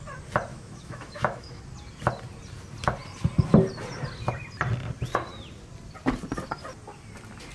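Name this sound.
knife chopping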